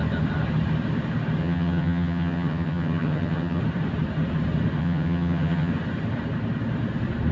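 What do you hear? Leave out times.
Cabin noise of a car driving on a wet road: a steady low engine hum under tyre and road noise.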